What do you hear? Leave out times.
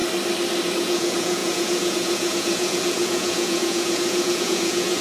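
Pool pump running with a steady hum and hiss, pushing water at about 20 PSI through the reconnected heat exchanger.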